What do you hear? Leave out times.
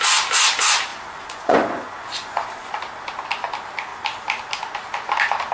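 A stir stick scraping and tapping against the inside of a cup of acrylic pour paint being mixed.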